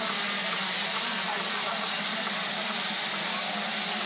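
A pack of motocross bikes at full throttle leaving the start together, a dense, steady mass of engine noise.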